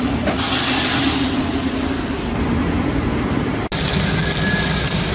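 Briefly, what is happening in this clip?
Steady low rumble and hum of restaurant kitchen machinery.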